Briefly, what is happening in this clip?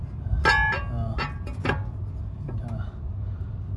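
Metal-on-metal clinks.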